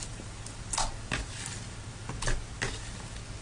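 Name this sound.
slime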